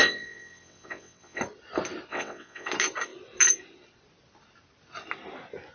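Steel bench vise being opened by its handle: a sharp metal clink that rings briefly at the start, then a run of light clicks and scrapes of metal on metal, and a few faint ticks near the end as the pulley with its pressed-out bearing is handled.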